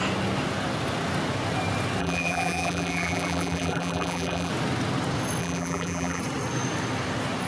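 Steady outdoor background noise, a low hum and hiss like distant traffic, with a couple of faint short high chirps about two and a half seconds in.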